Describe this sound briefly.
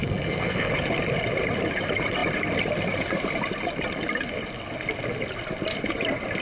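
Scuba diver breathing through a regulator underwater.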